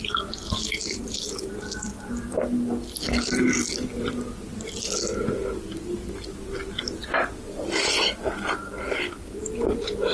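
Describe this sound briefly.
Close-miked chewing and wet mouth sounds of a person eating chicken curry with pulao rice.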